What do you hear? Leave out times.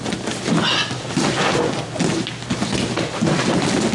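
Bare feet shuffling and stepping on judo mats and heavy gi cloth rustling as two grapplers move and grip up, with many soft scattered knocks.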